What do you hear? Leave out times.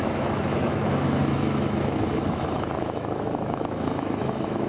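Helicopter in flight on its approach to land, its rotor and turbine running steadily as it draws nearer.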